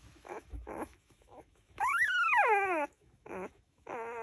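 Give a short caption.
Newborn golden retriever puppies whimpering and squeaking in their sleep. A quick run of short squeaks comes first.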